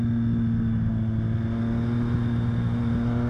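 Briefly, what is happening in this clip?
Triumph Street Triple 765 RS inline-three engine through a Yoshimura exhaust.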